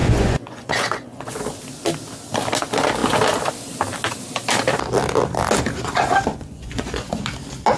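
Brief street noise cut off suddenly, then a paper takeout bag and cardboard food boxes being handled and opened on a table: a string of crinkles, scrapes and taps.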